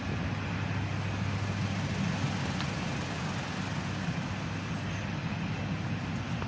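Steady room noise of a large indoor showroom with a constant low hum, and a couple of faint clicks near the end.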